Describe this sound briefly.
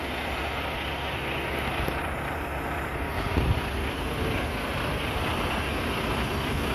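Heavy diesel engines of garbage trucks running steadily, with a constant hum.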